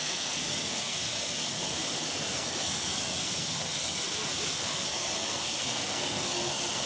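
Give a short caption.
Boeing 757-200 jet engines at taxi thrust, a steady high-pitched whine and rush as the airliner taxis past.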